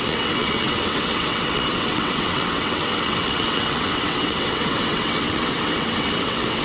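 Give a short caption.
English Electric Lightning's twin Rolls-Royce Avon turbojets running steadily on the ground, loud.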